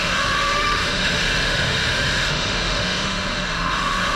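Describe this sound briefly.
Racing kart engine running hard, heard from on board the kart, its pitch rising and falling as it accelerates and slows through the corners, over steady wind and road noise.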